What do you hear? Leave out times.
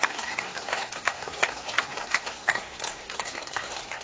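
Large audience applauding, the clapping breaking out all at once and continuing densely.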